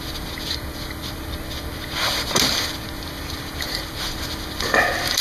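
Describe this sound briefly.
Hand tools being handled while making wire terminals.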